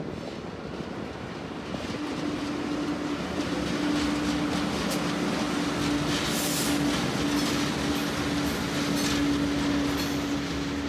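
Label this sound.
freight train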